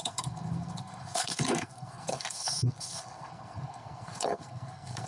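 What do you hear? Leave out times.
Small metal clinks and taps as a Mini top suspension arm is handled in a bench vice, with short hissing sprays from a hand-pump spray bottle.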